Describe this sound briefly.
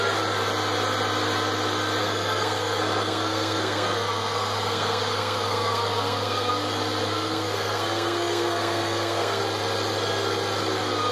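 Tractor-driven forage mill grinding dry corn stalks (stover). It makes a steady, loud machine drone whose pitch dips and recovers a few times as the stalks are fed in.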